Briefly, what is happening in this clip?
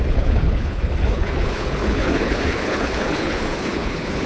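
Sea waves washing and foaming against shore rocks, swelling and easing in several surges.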